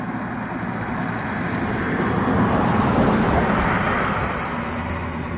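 A passing vehicle: a rushing road noise that swells to a peak about halfway through and fades away, over a steady low hum.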